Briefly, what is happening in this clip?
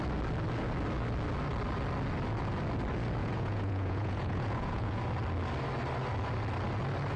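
Quadcopter's electric motors and propellers running, loud and close from a camera mounted on the craft, a steady drone whose pitch wavers up and down as the throttle changes.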